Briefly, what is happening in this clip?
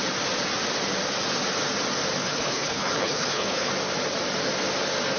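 Small automatic flour mill running, a steady mechanical hum and whir.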